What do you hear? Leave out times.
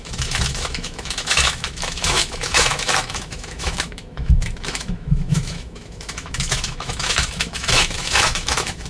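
Trading cards being handled and set down on stacks, with foil card-pack wrappers crinkling: a run of irregular soft clicks and rustles.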